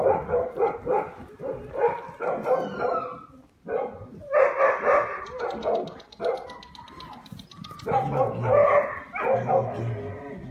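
A dog barking over and over in quick runs of short barks, with a few brief pauses.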